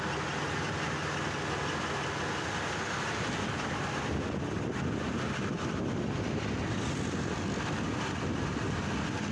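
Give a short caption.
Bimo 102 crawler rice combine harvester running steadily, a continuous engine and machinery sound.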